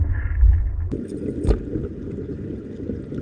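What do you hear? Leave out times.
Rushing stream water heard underwater through a camera's waterproof housing: a steady, muffled wash that changes abruptly in loudness and tone several times.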